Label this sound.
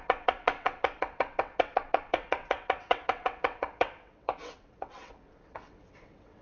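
knife chopping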